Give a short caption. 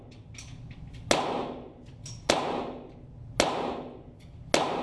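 .22 Walther GSP target pistol shots heard from down by the targets.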